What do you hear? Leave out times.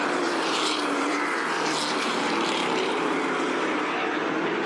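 Thunder Truck race trucks' engines running laps on a paved oval.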